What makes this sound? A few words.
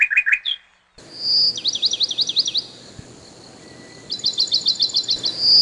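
bird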